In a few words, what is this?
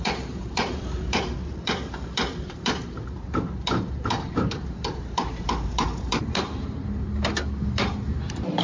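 ticking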